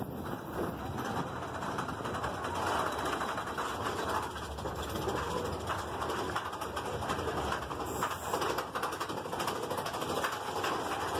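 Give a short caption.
Big Thunder Mountain Railroad mine-train roller coaster heard from a rider's seat, running along its track with a steady rumble and dense rattling clatter.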